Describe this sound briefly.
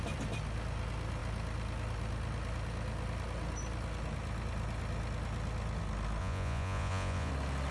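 Zetor 12045 tractor's diesel engine running.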